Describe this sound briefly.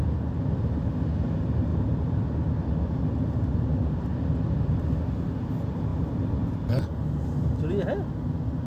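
Steady low rumble of road and engine noise heard from inside a moving vehicle's cabin.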